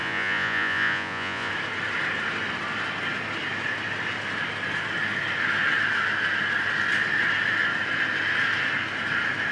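A long string of HO scale hopper cars rolling along model track with a steady rushing whir of small wheels on rail, swelling a little midway and easing near the end.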